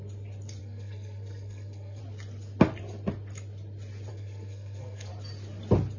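Sharp knocks of crockery set down on a table: a loud one about two and a half seconds in, a lighter one just after, and another strong knock near the end, over a steady low hum.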